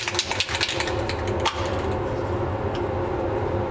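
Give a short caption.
Spray booth exhaust fan running with a steady hum, under the hiss of an aerosol spray paint can.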